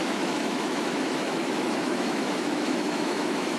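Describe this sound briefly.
Hot rolling mill running: roll stands and their drives turning as a red-hot steel bar passes through, a steady loud industrial din with water spray hissing.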